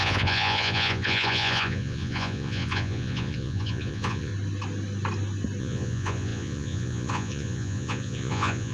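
A utensil stirring béchamel sauce in a metal saucepan: brisk scraping and clatter for about two seconds, then light taps against the pan roughly once a second over a steady low hum.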